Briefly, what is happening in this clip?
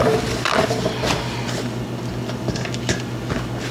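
Kitchen handling sounds as raw fish is patted dry with paper towels and lifted over a colander: soft rustles and scattered light clicks.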